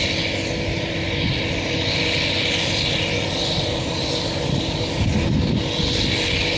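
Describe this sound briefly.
Claas Jaguar 980 self-propelled forage harvester running under load while chopping standing corn for silage. It makes a steady machine drone with a hum of held tones and a strong hiss over it.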